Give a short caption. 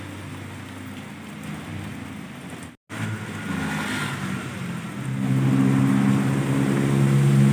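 Heavy rain falling steadily.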